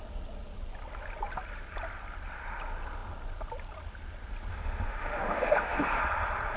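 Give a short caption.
Muffled underwater water noise picked up through a GoPro's sealed housing.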